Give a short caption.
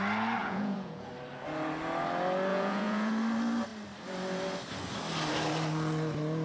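Racing car engines revving hard in turn as hillclimb cars are driven through tight bends, pitch climbing and dropping repeatedly with gear changes and lifts off the throttle, with tyre squeal. The cars are a modern rally car, an older BMW coupe and a single-seat kart-cross buggy.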